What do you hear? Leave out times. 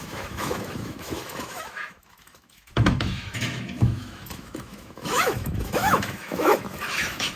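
Hands handling a fabric children's backpack: irregular rustling, rubbing and scraping of the fabric body and padded shoulder straps.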